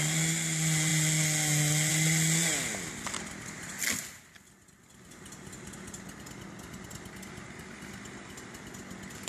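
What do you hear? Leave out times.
Chainsaw running in a cut.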